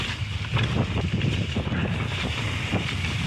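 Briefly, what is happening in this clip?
Mountain bike descending a wet, muddy trail: continuous tyre and rattling noise, thick with knocks as the bike runs over rough ground.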